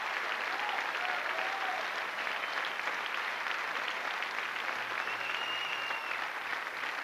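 Large theatre audience applauding steadily, with a few voices calling out over the clapping.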